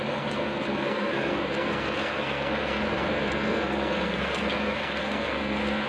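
Steady motor hum with a constant low drone, and a few faint light clicks.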